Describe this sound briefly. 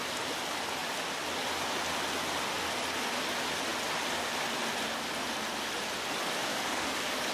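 Steady rushing of a stream flowing over stones.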